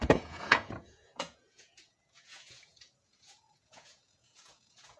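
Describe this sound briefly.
A rooster crows in the background.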